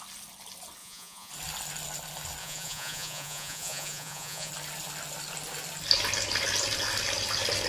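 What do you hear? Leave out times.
Water pouring and splashing in a small tabletop cement fountain: thin streams fall from the spouts into a tray and down into the pebble basin, over a steady low hum from its mini pump.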